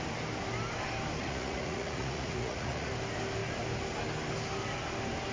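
Steady rushing of a large indoor waterfall pouring into its basin, with a steady low hum beneath it.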